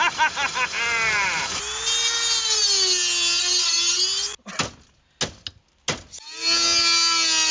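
Handheld electric grinder cutting metal in a car's dashboard radio opening. The motor whine pulses on and off in short bursts, then runs steadily with its pitch sinking under load. It stops for about two seconds with a few clicks, then starts cutting again near the end.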